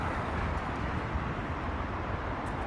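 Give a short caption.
Street traffic noise.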